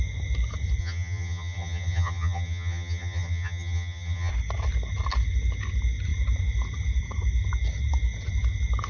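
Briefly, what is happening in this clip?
Dog gnawing a large meaty bone, its teeth crunching and scraping on it.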